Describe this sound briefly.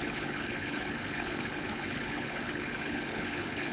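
Film projector running: a steady mechanical whir and hum that does not change.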